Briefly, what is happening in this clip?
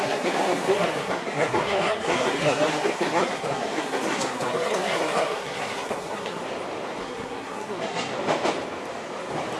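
Interior running sound of a Seibu 6000 series electric train with a Mitsubishi SiC-VVVF inverter, travelling at speed: a steady rumble of wheels on rail.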